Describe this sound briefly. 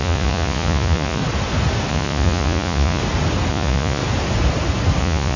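Loud, steady rushing of a landslide debris flow: a torrent of muddy water, mud and rock pouring down the slope and along the foot of buildings.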